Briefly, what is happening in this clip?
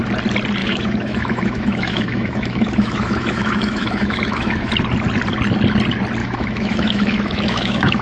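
Water running steadily down a small cleanup sluice over its matting, with a low steady hum underneath.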